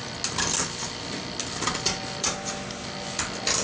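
Sewing shears snipping through a sewn fabric seam allowance, trimming it down: a run of short, faint snips at an uneven pace, about seven cuts.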